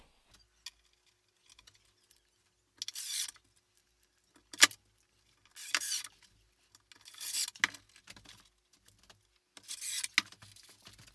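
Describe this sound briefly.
Intermittent workshop clatter of small metal hardware and tools being handled against a wooden bench and pine crate.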